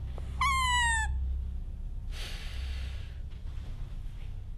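A short, loud, high-pitched squawk, falling slightly in pitch, about half a second in, followed by a breathy gasp-like hiss, over a steady low hum.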